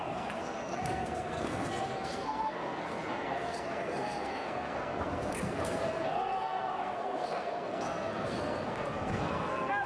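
Fencing shoes squeaking and stamping on the piste, with short sharp clicks of foil blades meeting, over voices carrying in a large hall.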